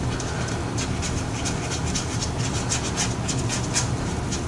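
A plastic fork stirring and scraping through peach sauce in a pan, mixing in cornstarch and water to thicken it: soft, irregular scraping strokes.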